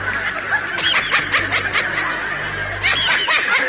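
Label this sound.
laughter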